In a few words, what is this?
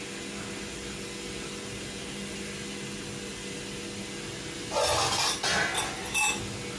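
pot lid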